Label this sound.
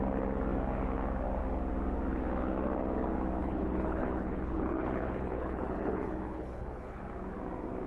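helicopter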